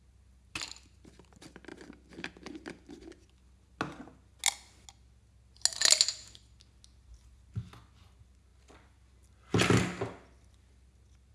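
Close-up handling noises from a plastic container being held and tipped over a bowl of slime: scattered clicks and rubbing, with louder rasping noises about six seconds in and again near the end.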